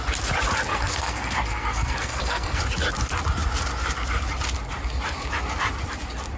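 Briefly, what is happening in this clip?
A dog panting after running and playing, with a steady low rumble underneath.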